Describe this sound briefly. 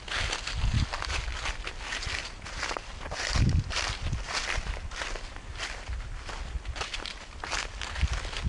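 Footsteps walking through dry grass and dead leaves at a steady pace, each step a short rustle.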